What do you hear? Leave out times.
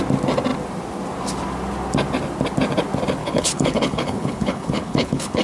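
Someone working at a desk.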